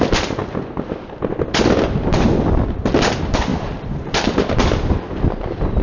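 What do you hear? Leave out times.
Fireworks going off: a loose series of sharp bangs and crackling bursts.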